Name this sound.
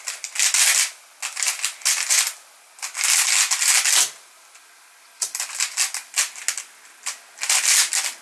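Rubik's cube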